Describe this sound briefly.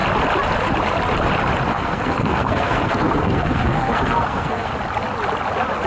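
Water rushing and splashing along a sailing catamaran's hull.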